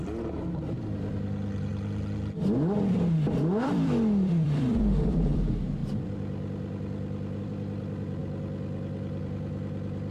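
A sports car engine idling, revved twice in quick succession about two and a half and three and a half seconds in, each rev rising and falling, then settling back to a steady idle.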